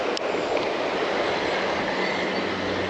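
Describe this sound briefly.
Steady rush of a fast-flowing creek, running high and muddy after rain, with a few faint sharp clicks over it.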